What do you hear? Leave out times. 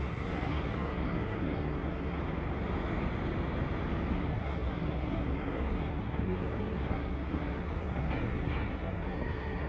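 Heavy truck passing on a highway.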